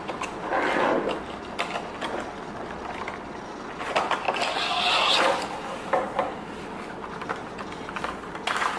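Cardboard box and clear plastic packaging being opened and handled: rustling and crinkling with scattered light clicks and taps, loudest from about three and a half to five seconds in.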